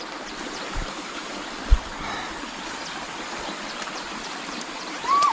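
Steady rush of flowing stream water, with a sharp thump about one and a half seconds in.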